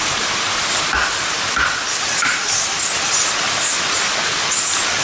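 Three chops of a knife on a wooden surface, about two-thirds of a second apart, over the steady rush of a forest stream.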